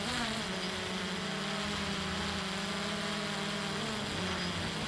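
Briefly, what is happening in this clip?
Camera drone's motors and propellers whirring steadily.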